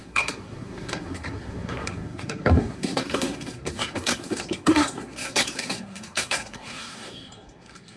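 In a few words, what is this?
hammer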